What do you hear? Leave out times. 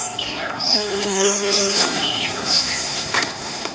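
Honey bee buzzing in flight close by, in three short passes.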